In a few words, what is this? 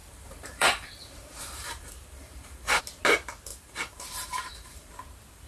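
knife on tin can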